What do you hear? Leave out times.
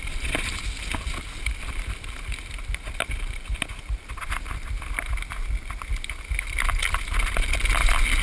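Mountain bike descending a wet, rough trail at speed: wind rushing over the microphone and tyres rumbling over stones and gravel, with scattered sharp clicks and knocks as the bike rattles over bumps.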